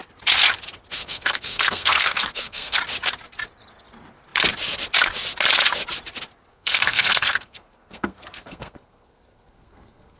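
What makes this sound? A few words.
spray can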